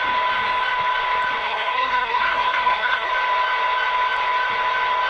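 Diesel locomotive idle sound from a SoundTraxx Tsunami 1 decoder in an HO-scale Athearn Genesis SD70, played through the model's small onboard speaker with no deep bass. It runs steadily, with a thin whine and a light pulsing about three times a second.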